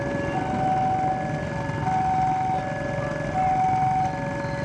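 Railway level-crossing warning alarm sounding a steady alternation between two tones, each held just under a second. Under it runs the rumble of a passing passenger train's coaches on the rails.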